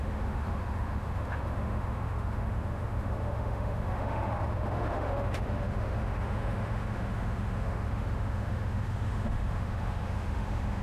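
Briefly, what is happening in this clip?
Road traffic at a busy intersection.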